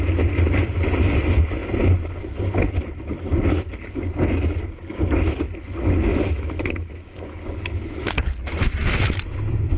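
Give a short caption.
Surf rushing and splashing around a surfboard-mounted action camera, with a heavy low rumble of water and wind buffeting on its microphone.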